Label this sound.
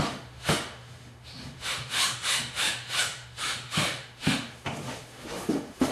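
hand tool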